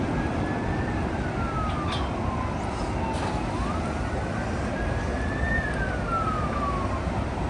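A siren wailing, its single tone rising and falling slowly, about one full rise and fall every four to five seconds, over a steady rushing background noise.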